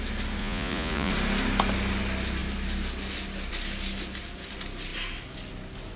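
Plastic bag of ice cubes crinkling as a Labrador licks and mouths at it, in short scattered rustles, with one sharp click about one and a half seconds in.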